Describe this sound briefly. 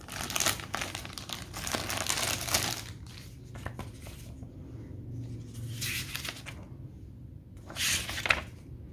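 Clear plastic bag crinkling in irregular bursts as it is handled and paper booklets are pulled from it.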